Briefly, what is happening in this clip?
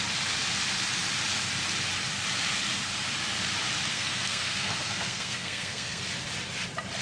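Beef cubes and bell pepper pieces sizzling and being stirred in a 28 cm ceramic non-stick frying pan.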